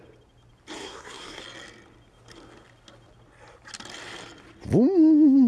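A Hot Wheels toy van's wheels rolling and skidding across a smooth board, a short scraping rush with each push, three times. About four and a half seconds in comes a loud, drawn-out vocal sound from the man that rises, wavers and slides down in pitch.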